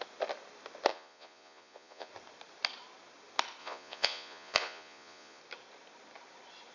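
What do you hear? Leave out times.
Hard plastic lure box and the lures inside it clicking and knocking as they are handled and packed into a plastic crate.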